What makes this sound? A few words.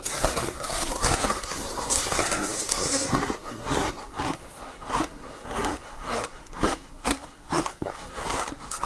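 ice eating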